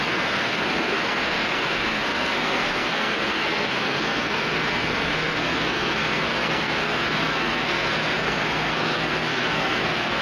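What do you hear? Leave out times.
Steady rush of falling and bubbling water from aquarium filters and aeration, with a faint low hum.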